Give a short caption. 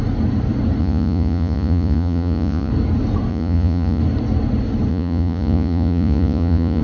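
Steady, low-pitched rumbling background noise with a faint, thin, high steady tone above it. There are no distinct clicks or knocks.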